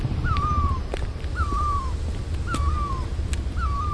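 A bird calling over and over, a short thin note that drops in pitch, repeated about once a second, four times, over a low steady rumble.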